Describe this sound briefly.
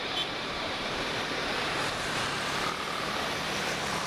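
Jet engines of an Airbus A330-243F freighter, Rolls-Royce Trent 700 turbofans, running as the aircraft rolls along the ground: a steady rush with a thin high whine over it.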